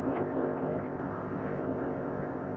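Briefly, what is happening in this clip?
Jet noise from a formation of BAE Hawk T1 jets, Rolls-Royce Adour turbofans, passing overhead.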